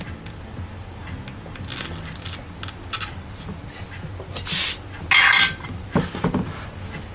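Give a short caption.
Small hand tools and thin wire being handled while soldering LED strips: scattered light metallic clicks and taps, with a few short scratchy rustles.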